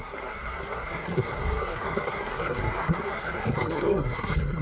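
Underwater sound in a swimming pool, picked up by a camera held below the surface: a loud, muffled churning rumble of water stirred by a child swimming up close to the camera, with a faint steady high tone.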